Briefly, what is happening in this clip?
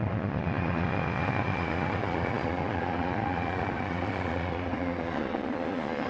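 BNSF diesel-hauled train approaching and running past.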